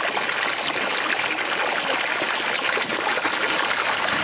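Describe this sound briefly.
A thin, steady jet of water splashing into shallow floodwater, a continuous trickling, pouring sound.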